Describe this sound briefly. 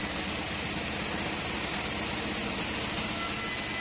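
Large sawmill log saw and its drive running steadily, a constant loud mechanical noise with a low hum that holds even.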